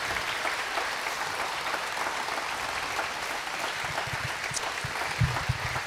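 Congregation applauding steadily, with a few low thumps near the end.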